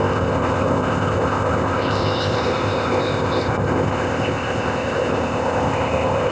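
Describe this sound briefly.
Model train running along the layout track, heard from a camera riding in a car behind the locomotive: a steady rumble of wheels and drive, muffled by the camera's waterproof case.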